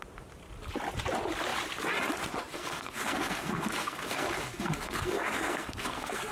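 Muddy water splashing and sloshing in repeated scoops, about one a second, as it is bailed with a metal bowl; the splashing starts about half a second in.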